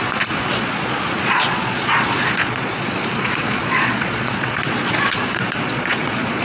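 Two dogs, a Saint Bernard puppy and a dark short-haired dog, play-wrestling on grass: scattered short, sharp sounds and brief huffs, with a cluster of sharp sounds about three-quarters of the way through.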